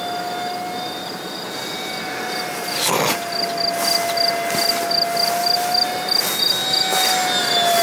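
Distant steady whine of the electric ducted fan on a HobbyKing F-18 model jet flying overhead; its pitch bends up and back down near the end as the plane passes. Crickets chirp in a steady pulse from about halfway, and a sharp knock sounds about three seconds in.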